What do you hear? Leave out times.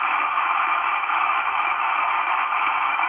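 Marko CB-747 CB radio's speaker playing the 11-metre band: a steady, band-limited hiss of static with faint, garbled voices of distant stations coming through it.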